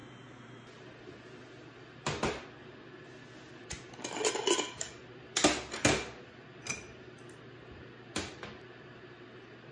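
A glass jar and its metal screw lid handled on a stainless steel counter: a series of sharp knocks and clinks, a quick cluster of them in the middle, over a steady low hum.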